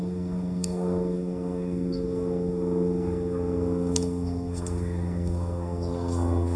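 Cessna light aircraft's piston engine and propeller running steadily overhead, a low buzzing drone that grows a little louder near the end.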